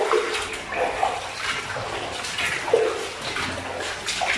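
Irregular footsteps and scuffing of someone walking through a tunnel.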